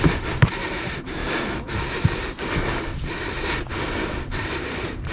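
Heavy huffing and puffing of a hiker climbing steep stairs, quick rhythmic breaths through a face mask, with a few footsteps on the wooden ties and gravel.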